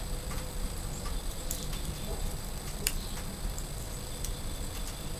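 Wood fire burning in an open wood stove, crackling with a few scattered sharp pops, the loudest near the end.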